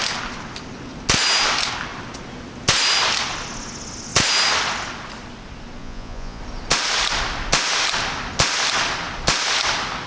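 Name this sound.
revolver gunshot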